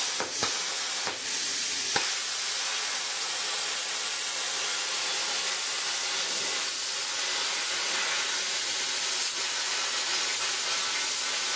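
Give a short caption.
Small plasma cutter with a PT31 torch cutting through metal sheet.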